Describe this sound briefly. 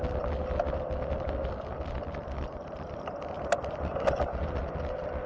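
Tyres rolling along an asphalt road, heard from the moving vehicle: a steady rumble of road noise with a faint steady whine.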